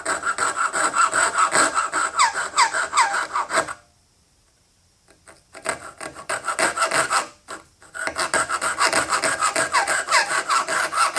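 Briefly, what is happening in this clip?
Coping saw cutting a small walnut seat blank by hand, in three runs of quick back-and-forth strokes with short pauses between them and a faint squeal of the blade now and then.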